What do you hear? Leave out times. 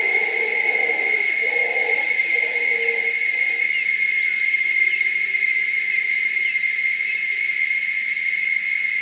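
Steady high-pitched drone of a tropical insect chorus at dusk.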